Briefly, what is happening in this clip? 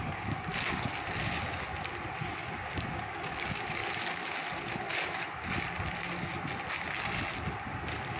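Plastic packaging crinkling and rustling as a polythene courier mailer and a clear plastic garment bag are pulled open and handled, with frequent sharp crackles at irregular moments.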